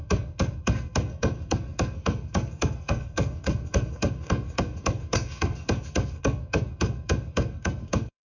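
Rapid, evenly spaced hammer strikes, about four a second, stopping abruptly near the end.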